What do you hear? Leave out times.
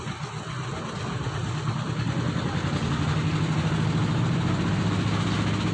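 Engine of a concrete mixer and bucket hoist running, with scattered knocks and rattles.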